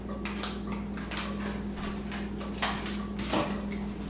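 Scissors snipping open a drink-mix packet and the packet crinkling in the hands: a string of irregular short, sharp snips and rustles.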